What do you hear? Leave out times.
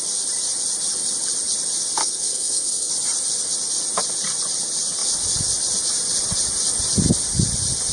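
Steady, high-pitched chorus of insects with a fast fine pulse, running unbroken.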